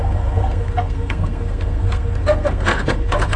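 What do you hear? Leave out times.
Metal clicks and clanks as a boat trailer's coupler is latched onto a pickup's hitch.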